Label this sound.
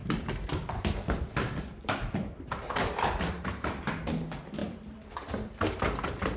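footsteps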